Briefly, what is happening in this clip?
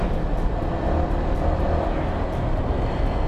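Wind rushing over the microphone while riding a Yamaha MT-15, its 155 cc single-cylinder engine running steadily underneath.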